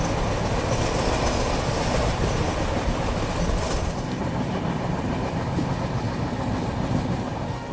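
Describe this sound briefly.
A long passenger train running, heard from an open coach door: a steady rumble of wheels on the track with rail clatter.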